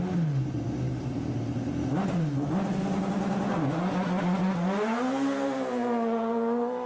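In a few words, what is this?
rally car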